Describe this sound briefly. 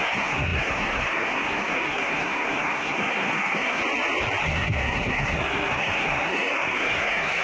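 Steady hiss from a nest-camera microphone, with wind rumbling on the microphone in a few stretches.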